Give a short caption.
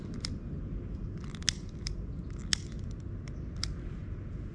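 Small handheld lighter clicked over and over while trying to light a pile of dry twigs: a string of sharp, irregular clicks.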